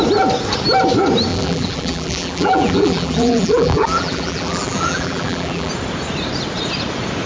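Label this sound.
dog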